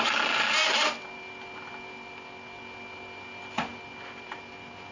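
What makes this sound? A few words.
cordless drill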